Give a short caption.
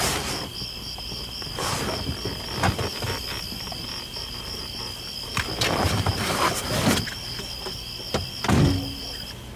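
Crickets trilling in a steady, pulsing chorus, over which come scattered soft thunks and clicks of someone moving about and handling things inside a car, two of them louder.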